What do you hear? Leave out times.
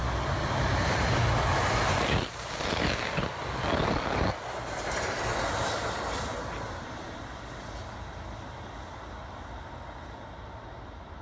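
New Jersey Transit Arrow III electric multiple-unit train running express through the station.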